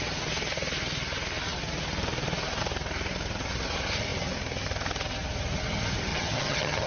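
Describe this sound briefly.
Eurocopter EC120 light turbine helicopter flying low.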